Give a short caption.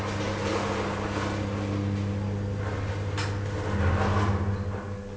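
KONE elevator arriving.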